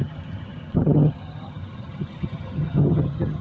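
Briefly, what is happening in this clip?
Kobelco excavator's diesel engine running with irregular surges in level as it lifts and lowers a precast concrete sheet pile on a strap. People's voices come and go over it.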